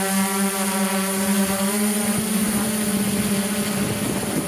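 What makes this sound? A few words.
drone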